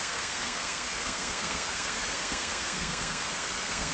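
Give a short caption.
Heavy rain falling steadily.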